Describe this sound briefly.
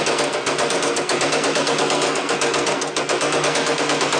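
Power hammer pounding an aluminum panel in a rapid, steady stream of blows, stretching and raising the metal.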